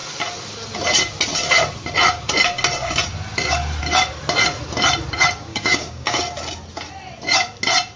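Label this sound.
spoon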